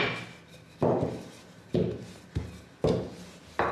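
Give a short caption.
Wooden rolling pin rolling out a sheet of noodle dough on a floured countertop, knocking and rubbing against the counter with each back-and-forth stroke.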